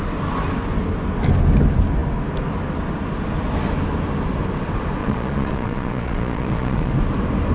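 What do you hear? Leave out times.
Nissan Primera driving in town traffic, its engine and road noise heard from inside the cabin as a steady low rumble.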